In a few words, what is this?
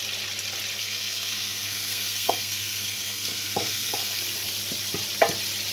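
frying pan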